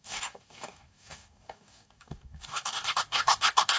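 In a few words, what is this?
file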